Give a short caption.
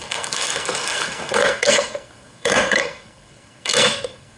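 Hard plastic balls dropped by hand into the plastic ball collector tray of a Chaos Tower marble run.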